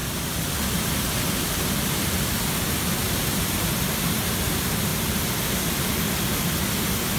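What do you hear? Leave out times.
Manavgat waterfall, a broad, low cascade of river water pouring over a rock ledge into a pool, makes a steady, loud rush with a deep rumble underneath.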